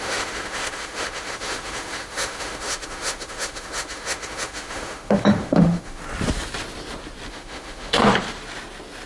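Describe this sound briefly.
A spanner clinks and knocks against a power-steering hose fitting as it is undone, with a paper towel crinkling around the fitting.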